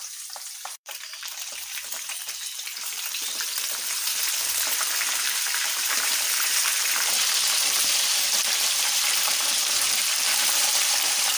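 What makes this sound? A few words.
deep frying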